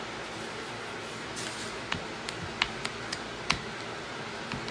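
Irregular light clicks and taps of fingertips and a small plastic card on a phone's screen and clear case while a screen protector is pressed down, starting about two seconds in after a soft rustle.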